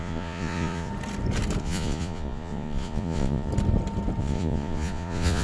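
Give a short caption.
Ride in a moving open vehicle: a steady engine or motor hum under road rumble.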